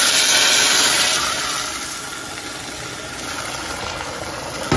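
Hot sesame-oil tempering of mustard seeds and curry leaves sizzling loudly as mutton broth is poured into the saucepan. The hiss dies down over about two seconds to a low steady sizzle, with two light knocks near the end.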